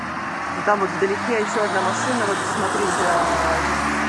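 Steady road and tyre noise inside a moving car, with a voice speaking over it during the first couple of seconds.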